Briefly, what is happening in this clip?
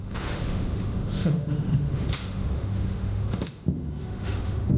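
Poker chips clicking in short, scattered clacks as they are handled and stacked on the table, over a steady low hum.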